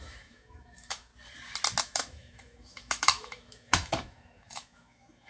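A string of about nine irregular clicks and taps from hands handling objects right next to the microphone, loudest around the middle.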